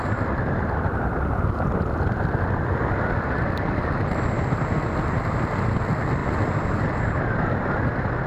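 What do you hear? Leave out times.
Air rushing over the onboard camera of an electric RC glider, the MS Composit Swift 2, as it glides with its motor off.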